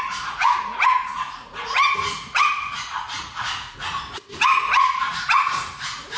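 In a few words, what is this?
dog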